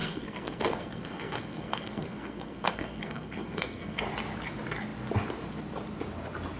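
A person biting and chewing a slice of Detroit-style pizza close to the microphone, with scattered soft crunches and wet mouth clicks about once a second.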